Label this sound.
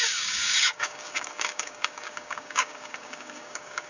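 circular saw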